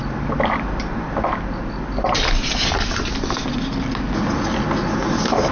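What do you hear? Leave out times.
Scattered clicks and knocks of small household objects being handled.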